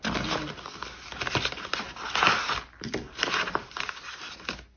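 Paper banknotes and cash envelopes rustling and crinkling as they are handled and sorted, a continuous run of rustles and small crackles.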